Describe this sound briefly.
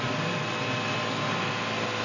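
Electric scale model CH-47 Chinook helicopter flying, its tandem rotors and electric motors making a steady hum of many tones.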